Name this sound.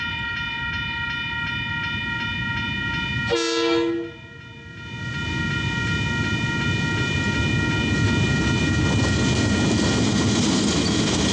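freight train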